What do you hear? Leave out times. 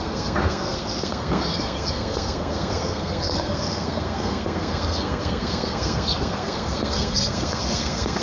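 Many small birds chirping continuously in quick, high notes over a steady low background hum.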